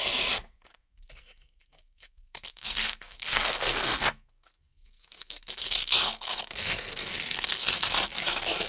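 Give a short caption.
Velcro hook-and-loop circles being peeled one at a time off a Velcro-covered board.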